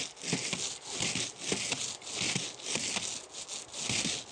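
Paint roller being rolled over fibre-cement Hardiplank weatherboards, a hiss swelling with each up-and-down stroke, about two strokes a second.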